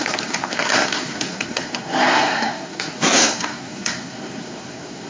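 Sheets of paper rustling faintly as they are handled, then a soft breath out and, about three seconds in, a short sharp breath through the nose, the loudest sound.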